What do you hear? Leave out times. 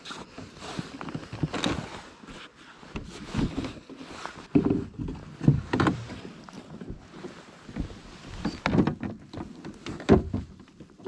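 Gear being handled in a plastic kayak: irregular knocks and thunks as a fishing gear box, measuring board and fish grip are moved and set against the hull.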